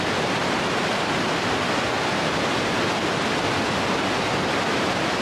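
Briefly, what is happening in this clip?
The Aare river rushing as white water through its narrow rock gorge.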